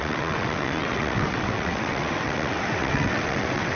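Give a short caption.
Sea surf breaking on a shallow sandy beach.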